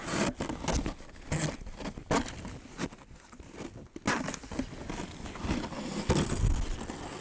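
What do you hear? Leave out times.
Skis scraping and chattering across hard snow on a fast descent.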